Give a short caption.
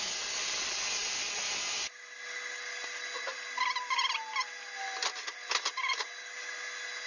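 AC TIG welding arc on a thick aluminium Yamaha F80 outboard cylinder head.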